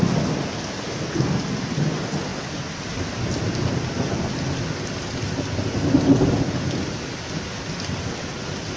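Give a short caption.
Heavy downpour hissing steadily on paving, with rolling thunder.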